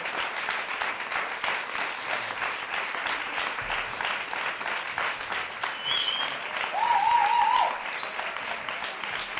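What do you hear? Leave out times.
Audience applauding, a dense spread of many hands clapping.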